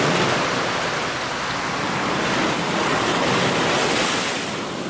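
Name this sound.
ocean waves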